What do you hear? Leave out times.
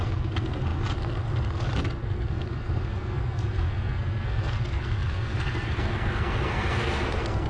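Wind rumbling on the microphone and rolling noise from a bicycle moving along a path, steady throughout, with a faint steady hum.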